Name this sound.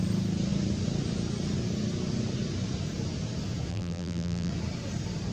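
engine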